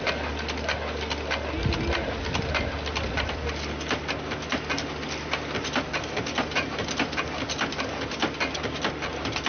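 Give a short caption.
Electric motor of a ruler-making machine running with a steady hum, under a continuous rapid clatter of thin wooden ruler strips knocking together as they are fed, handled and stacked.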